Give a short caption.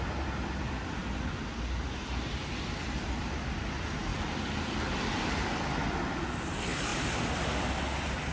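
Steady rain with cars passing on a wet road, their tyres hissing.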